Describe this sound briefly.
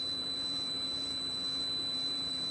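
Sharp EL-5500III pocket computer's buzzer sounding the cassette data coming in as it loads a BASIC program through the CE-129P interface.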